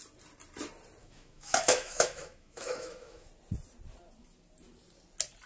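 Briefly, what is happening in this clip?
Water being scooped with a steel tumbler from a steel pot and poured over rice in a steel bowl, with metal vessels clinking and water splashing and dripping as the rice is washed by hand.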